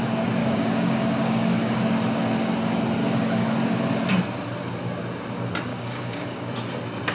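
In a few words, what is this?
machine hum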